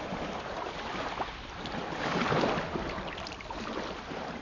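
Small waves washing on a pebbly shore, with water splashing as a scallop is rinsed by hand in the shallows; the wash swells louder about two seconds in.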